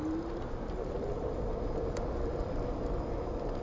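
MotoTec 2000-watt fat-tire electric scooter under way: wind noise on the microphone over a steady rumble from the fat tires, with a steady motor whine. A short rising tone sounds near the start and a single click about halfway through.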